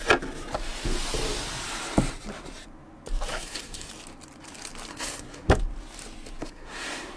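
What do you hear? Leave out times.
Cardboard packaging being handled: the box sliding, rubbing and scraping against hands and surfaces, with a few sharp taps and knocks as it is turned over and its lid is opened.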